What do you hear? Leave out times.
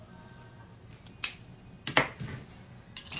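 Sharp plastic clicks from handling brush pens at a painting table.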